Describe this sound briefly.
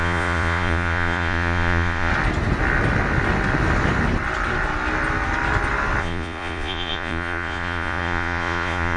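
Yamaha MT15's single-cylinder engine running under way, its revs rising and falling, with wind rushing over the helmet microphone.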